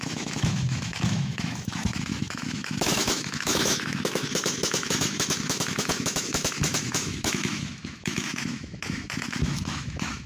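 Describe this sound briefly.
Heavy automatic gunfire in a night firefight: dense, continuous bursts of rapid shots.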